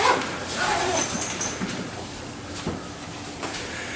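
Indistinct background voices in a small room, strongest in the first second or so, over a low steady hum, with a few light knocks.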